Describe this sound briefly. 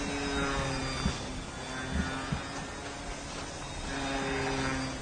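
Wind buffeting the microphone, with a faint hum of tones at several pitches that come and go over it.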